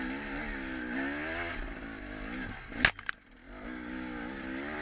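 KTM dirt bike engine running under constantly changing throttle, its pitch wavering up and down. A single sharp knock about three seconds in, after which the engine sound briefly drops away and then picks up again.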